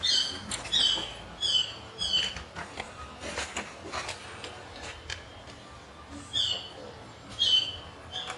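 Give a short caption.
Baby macaque crying with short, high-pitched falling squeals.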